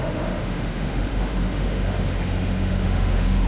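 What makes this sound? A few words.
vehicle engine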